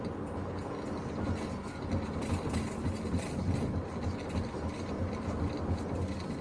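Car road noise heard from inside the cabin: a steady low rumble with frequent small rattles and knocks.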